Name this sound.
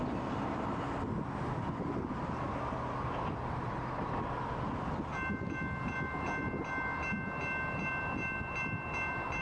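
train horn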